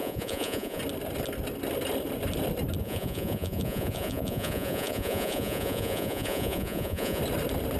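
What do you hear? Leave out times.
Horse-drawn driving carriage rolling over a dirt and grass track, a steady crunching rattle of wheels and vehicle with the single horse's hoofbeats mixed in.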